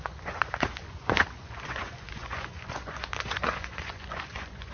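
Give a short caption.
Footsteps of a person walking at a steady pace along a sandy trail surfaced with crushed gravel and leaf litter, each step a short crunch.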